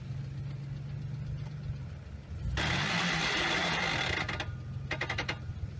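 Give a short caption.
4x4 SUV engine running low and steady as the truck sits on a steep rock ledge.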